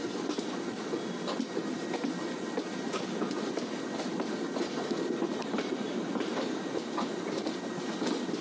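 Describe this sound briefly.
Passenger train coaches running along the track: a steady rumble of wheels on rails, with many sharp clicks and rattles throughout.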